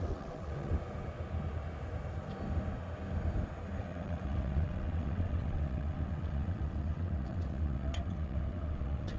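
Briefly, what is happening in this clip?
Diesel engines of road rollers, a pneumatic-tyre roller and a tandem steel-drum roller, running steadily while compacting fresh asphalt.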